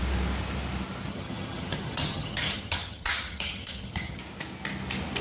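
A hand knocking and tapping on the wooden panels inside a subwoofer box: about a dozen sharp, irregular knocks starting about one and a half seconds in.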